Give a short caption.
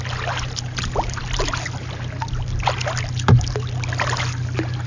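Canoe under way on choppy lake water: steady splashing and dripping from paddling and water lapping along the hull. About five sharp hollow knocks against the hull stand out as the loudest sounds.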